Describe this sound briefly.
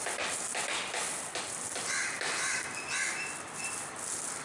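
Crows cawing in short runs of a few caws.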